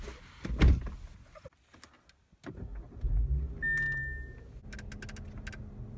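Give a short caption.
A car door shuts with a loud thud.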